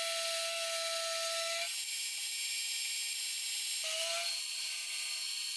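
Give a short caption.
Sieg X2.7L benchtop milling machine cutting 4140 steel with a carbide end mill under coolant.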